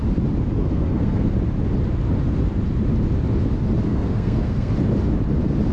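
Steady low rumble of wind buffeting the microphone of a car-mounted GoPro as the car drives, with the car's road noise mixed in.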